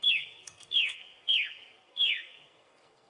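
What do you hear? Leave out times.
Small birds chirping and singing.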